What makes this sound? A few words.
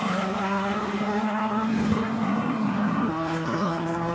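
drag car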